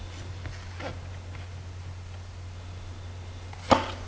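Tarot cards being handled and laid down on a cloth-covered table: a few faint soft card sounds in the first second and a half, then a sharp tap just before the end. A low steady hum runs underneath.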